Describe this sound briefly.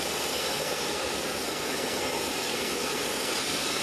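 Union Pacific diesel-electric locomotives pulling a loaded eastbound coal train up Kirkwood hill, their engines working under load as they pass close by. The engine noise is loud and steady.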